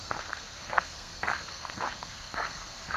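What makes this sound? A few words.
footsteps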